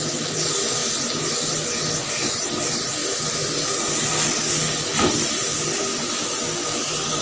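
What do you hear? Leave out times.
Chicken and vegetable filling cooking in a pan.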